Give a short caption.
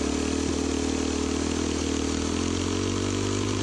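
Single-cylinder Tillotson 212cc four-stroke engine with its governor removed, running while its Tillotson TCT carburetor is being tuned. Its speed creeps slowly upward.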